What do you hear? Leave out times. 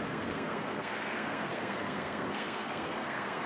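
Ice hockey game at the rink: a steady loud wash of noise from skates on the ice and the arena, with a few sharp clacks of sticks and puck scattered through it.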